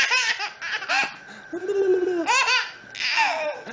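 A baby laughing in about four short bursts of high-pitched giggling.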